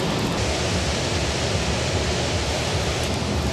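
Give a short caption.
Lamb rib pieces sizzling steadily on a wire grill over hot charcoal.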